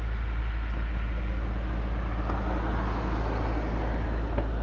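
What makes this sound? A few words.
tractor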